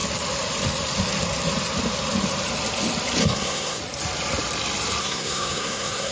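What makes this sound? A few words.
garbage disposal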